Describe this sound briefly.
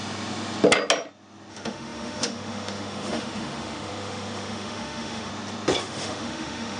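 Scattered metal clanks, knocks and clinks as a lathe's three-jaw chuck is taken off the spindle nose with a chuck key and a collet chuck is fitted in its place, over a steady low machine hum.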